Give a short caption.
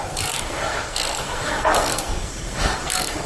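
Hand ratchet wrench clicking in short, irregular runs as bolts are run down into a steel car chassis.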